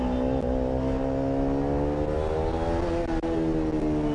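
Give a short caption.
KTM Duke 200's single-cylinder engine pulling through traffic.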